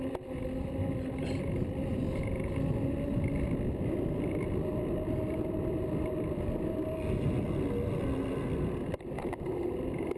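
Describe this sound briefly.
Wind and road noise on an action camera's microphone riding on a road bike at race speed: a loud, steady rush with a hum that slowly rises and falls as the speed changes.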